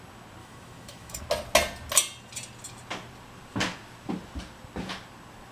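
Glass light bowl of a running Hunter Lexington ceiling fan clinking and knocking against its metal fittings as it is handled, about eight irregular knocks over a few seconds. A steady low hum from the fan motor runs underneath.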